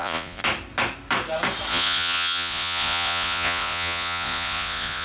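A hammer knocking nails into the wooden slats of a packing crate, about three blows a second. From about one and a half seconds in, a corded circular saw runs steadily through a wooden crate slat.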